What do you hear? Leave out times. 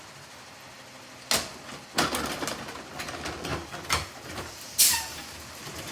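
Heil DuraPack 5000 rear-loader garbage truck at work.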